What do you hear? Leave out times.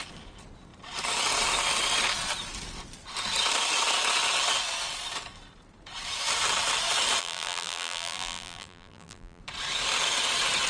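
DeWalt 20V Max cordless pole saw, a battery-electric chainsaw head, cutting through a tree limb.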